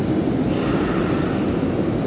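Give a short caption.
Hanshin 9000-series electric train standing at the platform, its onboard equipment giving a steady low hum.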